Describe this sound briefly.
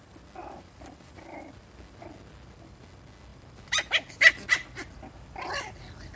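Puppies yapping and growling as they play-fight. Soft grumbles come first.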